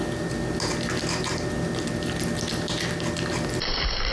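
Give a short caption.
American bully puppy crunching dry kibble from a bowl.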